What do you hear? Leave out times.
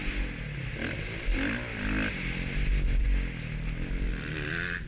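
Kawasaki KX-F four-stroke motocross bike engine revving up and falling off over and over as it is ridden around a dirt track, with wind rumbling on the microphone and the bike clattering over bumps.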